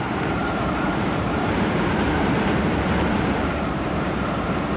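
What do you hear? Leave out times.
Strong desert sandstorm wind blowing steadily, a dense rushing noise with a faint wavering whistle above it.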